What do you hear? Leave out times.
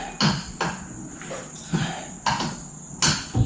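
Irregular metallic clinks and knocks of hand tools being worked at a vehicle wheel, about a dozen sharp strikes spaced unevenly.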